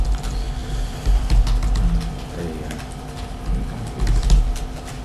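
Typing on a computer keyboard: scattered, irregular key clicks, fairly faint, over a steady low hum.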